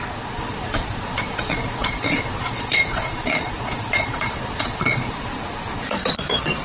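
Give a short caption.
Plastic spoon stirring coffee in a drinking glass, clinking against the glass again and again with a faint glassy ring.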